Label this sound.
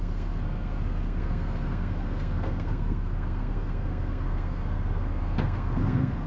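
truck engine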